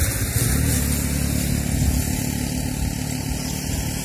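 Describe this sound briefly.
A motor vehicle driving past.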